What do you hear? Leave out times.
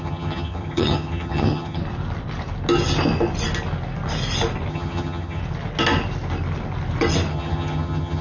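A ladle stirring and scraping thick chicken curry in a stainless steel pressure cooker pot, clinking against the pot's sides and bottom.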